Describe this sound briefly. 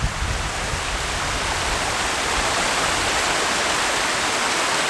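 Shallow mountain stream cascading over rocks and stones.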